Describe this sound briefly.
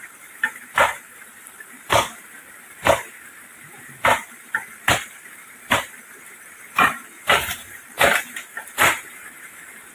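Machete chopping into a standing bamboo culm.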